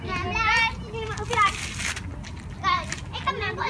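Children's high-pitched voices calling out in short bursts over an outdoor game.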